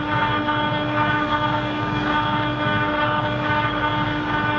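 CNC router spindle running with a fine engraving bit cutting into an aluminium plate: a steady whine at several pitches over a rough, uneven cutting noise.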